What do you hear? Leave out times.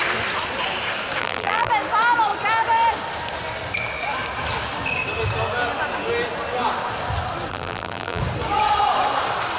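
Badminton hall during doubles play: scattered sharp racket-on-shuttlecock hits and footfalls from several courts, with players' calls and spectators' chatter, all echoing in a large indoor hall.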